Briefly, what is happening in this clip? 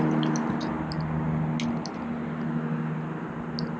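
Scattered light metallic clicks and ticks from slip-joint pliers turning the RV door's deadbolt mechanism, over a faint low steady hum.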